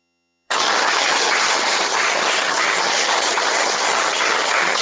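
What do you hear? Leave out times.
Audience applauding.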